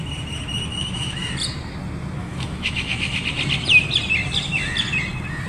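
Birds chirping and calling: a held high note, then a quick run of notes and several falling chirps, over a steady low outdoor rumble.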